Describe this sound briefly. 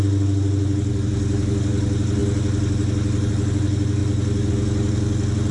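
2020 Dodge Challenger 392's 6.4-litre HEMI V8 idling steadily through its factory exhaust, a deep, even burble.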